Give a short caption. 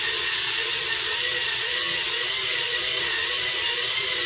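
K'nex motor and gearing running steadily, driving a ball-carrying car around a ring lift built from rollercoaster track.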